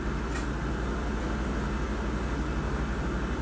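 Steady low background hum with a fast, even flutter, and one faint tick a little under half a second in.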